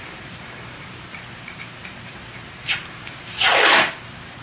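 Blue painter's tape being pulled off the roll: a brief rip about three seconds in, then a louder, longer rasping pull lasting about half a second near the end.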